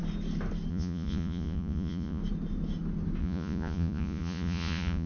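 A marker writing on the side of a spin-on filter canister: faint, short scratching strokes, most noticeable near the end, over a steady low hum.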